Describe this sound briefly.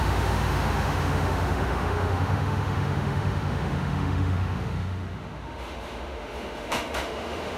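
Trains at station platforms.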